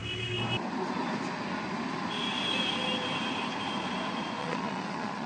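Large pot of milk boiling for tea over a gas burner: a steady rushing noise of the flame and boil, with a thin high whine about midway. A low hum cuts off about half a second in.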